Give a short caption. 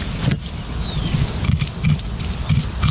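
A knife working on a freshly caught snook as it is cleaned.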